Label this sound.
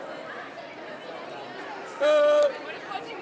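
crowd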